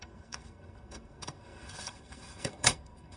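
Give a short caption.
Scissors cutting through crisp, very old newspaper: scattered snips and paper rustling.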